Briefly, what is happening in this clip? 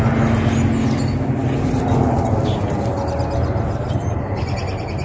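A pit bull sniffing along the ground over a low steady hum.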